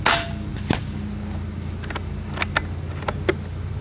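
FX Wildcat MK2 Compact .25 regulated PCP air rifle firing once: a sharp crack with a short tail, then a second, quieter crack about two-thirds of a second later. A few light clicks follow.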